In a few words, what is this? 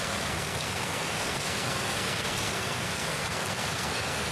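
rain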